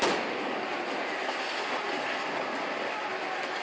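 A single sharp explosive bang just after the start, over a steady loud din of noise from the burning barricade.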